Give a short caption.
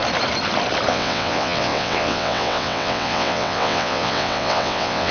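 A steady rush of running water, even and unbroken.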